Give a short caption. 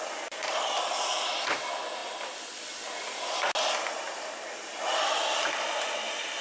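A clothes iron being slid and pressed over knit fabric on a padded ironing board, heard as a faint rubbing hiss.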